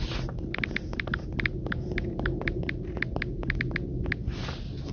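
Quick typing taps on a smartphone's on-screen keyboard, about twenty short clicks over some four seconds, each with a brief high tick, over a faint low hum.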